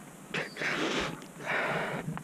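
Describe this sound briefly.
A hiker breathing heavily close to the microphone, several drawn breaths in and out.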